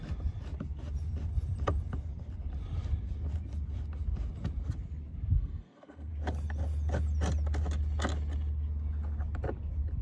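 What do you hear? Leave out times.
Hard plastic clicks, knocks and scrapes as a Mercedes Vito's air box lid is seated and its clips snapped over.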